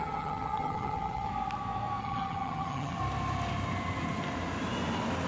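Fire truck siren wailing, its pitch falling slowly and steadily, over a low steady rumble.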